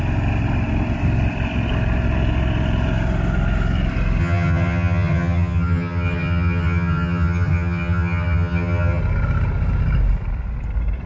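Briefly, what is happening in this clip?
Engine and propeller of a single-seat ultralight aircraft running steadily while it taxis on grass.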